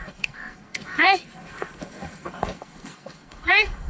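Two short, loud animal calls rising in pitch, about two and a half seconds apart, over faint voices.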